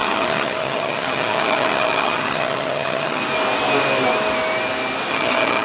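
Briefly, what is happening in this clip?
Bagless upright vacuum cleaner running steadily with a high motor whine, pushed back and forth over a rug and sucking up scattered rice grains.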